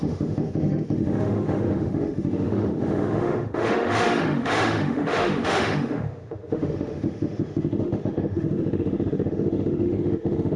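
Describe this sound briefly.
Suzuki Raider 150's single-cylinder four-stroke engine running through an aftermarket exhaust, idling steadily.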